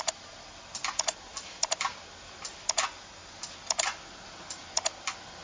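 Computer mouse button clicking: press-and-release pairs about once a second while the map is dragged across the screen.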